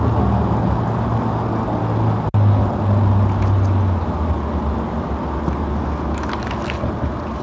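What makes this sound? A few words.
hum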